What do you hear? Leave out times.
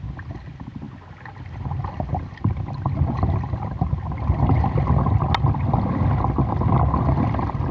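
Water splashing and rushing along the hull of an Oru Bay ST folding kayak as it is paddled, heard close at the bow.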